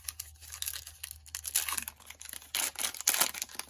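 Crinkly plastic wrapper of a Topps baseball card pack being torn open and crumpled by hand, a run of crackles that is loudest about two and three seconds in.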